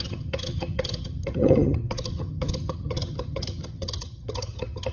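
Ratcheting brake caliper piston tool clicking as its lever is pumped back and forth, a quick irregular run of sharp ratchet clicks. The caliper pistons are already fully pushed in, so the tool ratchets without spreading any further.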